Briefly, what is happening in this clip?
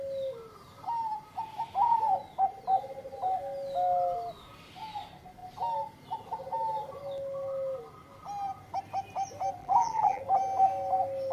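Bangkok-type zebra dove (perkutut) cooing.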